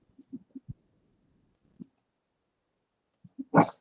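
A few faint, scattered computer-mouse clicks, with one short, louder noise near the end.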